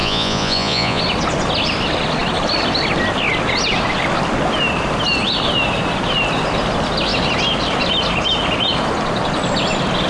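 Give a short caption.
Songbirds chirping and trilling throughout, many short calls overlapping, over the steady rush of a river.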